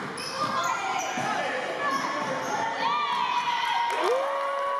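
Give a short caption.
A basketball being dribbled on a hardwood gym floor during a youth game, with overlapping shouts from children and spectators echoing in the hall.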